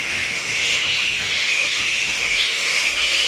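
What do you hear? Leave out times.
A roosting colony of flying foxes (fruit bats) calling all at once: a dense, continuous squabbling chatter of many high squeaks and screeches.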